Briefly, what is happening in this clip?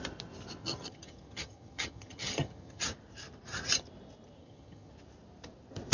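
Kitchen knife slicing through a peeled eggplant on a stainless steel plate, the blade scraping and tapping the plate. Two runs of short strokes.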